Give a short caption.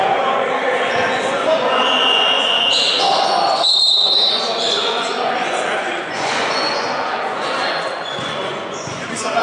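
Basketballs bouncing on a hardwood gym floor among overlapping, indistinct voices, all echoing in a large gym hall.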